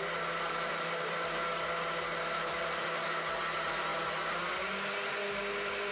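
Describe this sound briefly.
Ninja HB150UK heated blender's motor running steadily as it blends hot butternut squash soup on its smooth-soup program.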